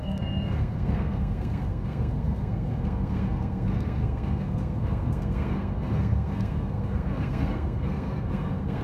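Steady low rumble of an Airport Rail Link electric train running along elevated track, heard from inside the carriage. A brief faint beep sounds about half a second in.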